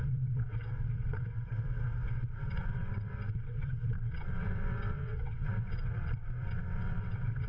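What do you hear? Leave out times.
Toyota Yaris off-road race car's engine, heard from inside the cabin, running hard with its pitch rising and falling as the car accelerates and eases off. Frequent knocks come from the rough ground.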